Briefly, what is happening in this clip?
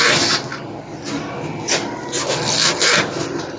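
Knife chopping fresh fenugreek leaves coarsely on a wooden cutting board.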